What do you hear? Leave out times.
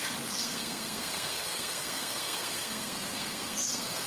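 Outdoor ambience.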